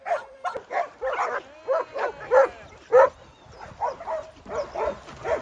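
Dogs barking and yipping excitedly in a quick string of short calls, about two or three a second.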